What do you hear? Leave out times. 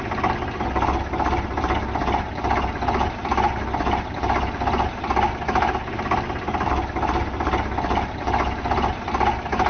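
Tractor engine running at a steady idle, with an even, regular chugging beat.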